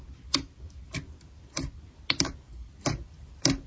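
Soft slime being squeezed and pressed by hand, giving short sharp clicks and pops, about seven of them, roughly one every half second.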